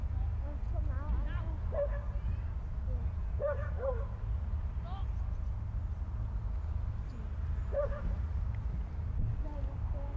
Sheep dog trials ... open lavaliers clipped to sandwich box ... background noises a plenty ... and plenty of comeby and stop there ...